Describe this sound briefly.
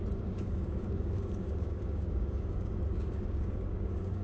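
Steady low rumble of a moving road vehicle's engine and road noise while driving.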